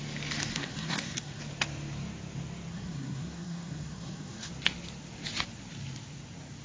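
Clear plastic grafting bag crinkling and crackling in the fingers, with a handful of sharp crackles, as it is handled and taken off a side graft.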